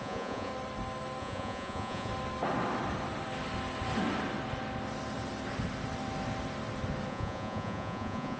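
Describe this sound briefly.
Toshiba IS 2500 DFB injection moulding machine running: a steady mechanical hum with several held tones over a low rumble.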